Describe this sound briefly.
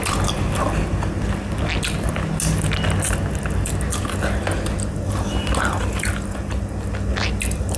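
Close-miked eating of rice and chicken curry by hand.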